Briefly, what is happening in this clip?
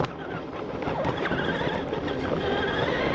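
Electric motor of a radio-controlled truck whining, its pitch rising and falling with the throttle, over the rattle and crunch of the truck running on dirt.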